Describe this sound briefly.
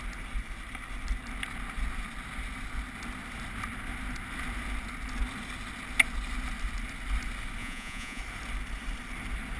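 Bike riding downhill over snow and leaves, heard through a GoPro Hero HD's sealed housing: a steady muffled rumble and rattle with wind buffeting, and a few sharper knocks from bumps in the trail.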